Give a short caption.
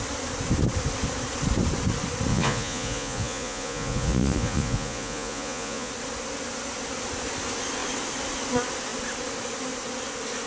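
Honeybees buzzing in a dense cloud around an open hive, a steady drone throughout.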